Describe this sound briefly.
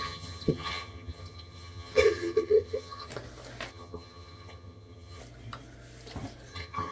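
Boxer puppy and adult boxer playing, giving short whines and grumbles.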